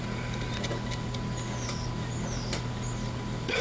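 Three short high-pitched chirps falling in pitch, over a steady low hum, with a sharp click near the end.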